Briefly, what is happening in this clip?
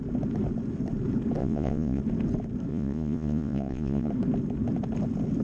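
Mountain bike rolling fast over a hard-packed dirt trail: a steady tyre and frame rumble, dense with small clicks and rattles, and wind on the microphone.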